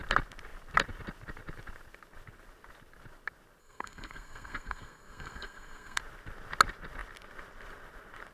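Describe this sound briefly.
Rattling, knocking and crunching of a camera carried fast over a rough dirt forest track.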